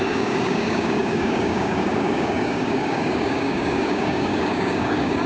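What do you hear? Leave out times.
Heavy diesel engines running hard under load as a trailer truck loaded with a concrete bridge girder strains through mud, pushed from behind by an excavator.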